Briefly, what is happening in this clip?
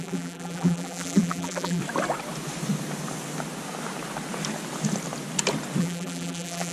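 Canoe paddle strokes in calm water: irregular splashes and drips, with a few short, sharp knocks, likely the paddle touching the canoe.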